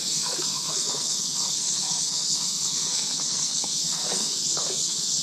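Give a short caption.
A steady, high-pitched drone of insects calling in chorus, with faint scattered clicks and short chirps beneath it.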